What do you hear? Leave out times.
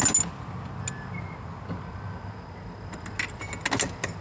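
Keys on a ring jangling and clicking in scattered short bursts.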